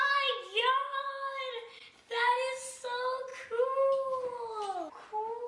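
A young boy's high voice in a run of long, drawn-out wordless cries of delight, half sung, each held note arching up and falling away.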